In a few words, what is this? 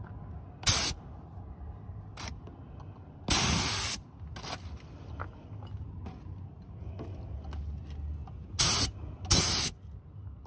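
spray gun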